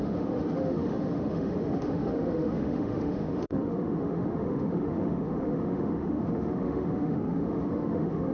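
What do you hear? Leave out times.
Steady drone of jet engines and rushing airflow heard inside the cabin of an Airbus airliner at cruise.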